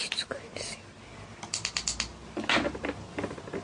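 Close handling noise at the microphone: brief rustles, then a quick run of light clicks and taps with one sharper knock a little past the middle.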